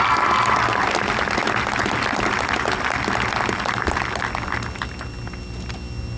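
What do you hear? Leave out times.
Outdoor audience applauding.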